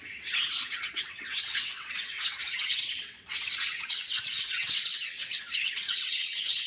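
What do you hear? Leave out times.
A flock of budgerigars chattering continuously, many birds chirping and warbling over one another at once.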